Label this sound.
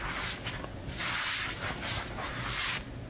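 sponge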